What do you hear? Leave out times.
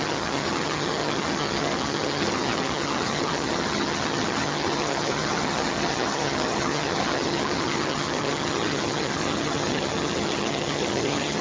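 Waterfall cascades rushing over rock ledges into pools: a steady, even rush of falling water.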